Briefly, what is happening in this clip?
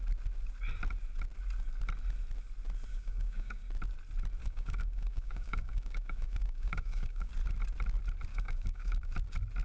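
Mountain bike riding down a rough, stony track, heard through a bike-mounted action camera. Steady wind noise buffets the microphone, and continual irregular rattles and knocks come from the bike and camera mount jolting over the bumps.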